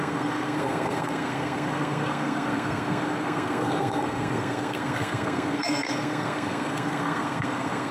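Sipping a drink from a ceramic mug with faint slurps, then two sharp clinks in quick succession about six seconds in and a lighter one soon after as the mug is put down, over a steady low hum.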